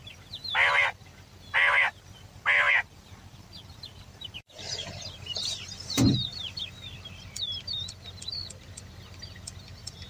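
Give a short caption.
Wild quail calling.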